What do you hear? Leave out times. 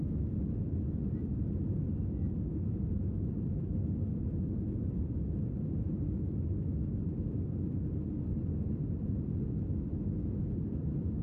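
Steady low rumble of an airliner's jet engines and its rolling on the ground, heard from inside the passenger cabin as the plane moves along the runway for takeoff.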